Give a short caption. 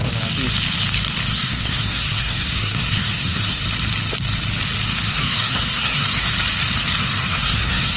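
Food going into hot oil in a pan.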